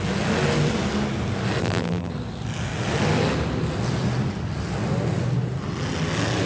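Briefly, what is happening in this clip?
Several demolition derby cars' engines revving hard, their pitch rising and falling again and again, with now and then a bang as the cars hit one another.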